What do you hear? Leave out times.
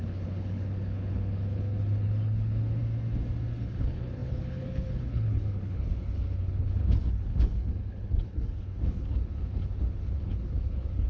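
Car engine and tyre rumble heard from inside the cabin as the car pulls away from a stop.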